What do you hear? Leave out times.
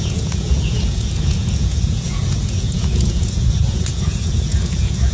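Wood campfire burning, with a few sharp crackles and pops over a steady low rumble.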